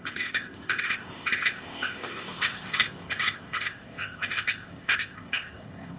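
Irregular metallic clinking from a spoke wrench working on the steel spokes and nipples of a KLX 250 rear wheel as the spokes are tightened, several sharp clinks a second, stopping near the end.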